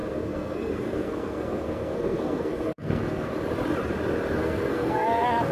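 Motorcycle engine running steadily while riding, with wind rushing over the microphone. The sound drops out for an instant about halfway through.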